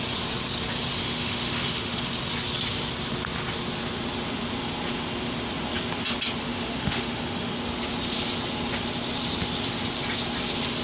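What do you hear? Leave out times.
A steady mechanical hum, with about a dozen short, sharp clicks scattered through it.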